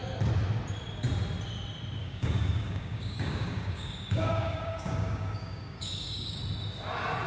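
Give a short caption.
Basketball bouncing on a hardwood gym floor during play, with players' shouts echoing in a large indoor hall.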